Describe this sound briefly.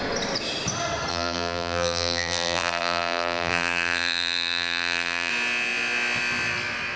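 Basketball game sounds in a large gym: ball bounces, short knocks and players' and spectators' voices throughout.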